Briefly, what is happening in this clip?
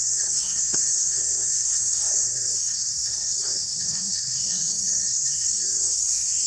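Steady high-pitched drone of insects.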